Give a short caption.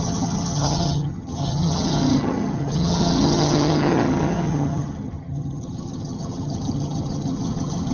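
1970 Mercury Cougar XR-7's V8 being started.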